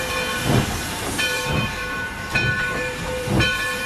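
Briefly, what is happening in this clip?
Alco 2-8-0 Consolidation steam locomotive No. 60 working: a hiss of steam.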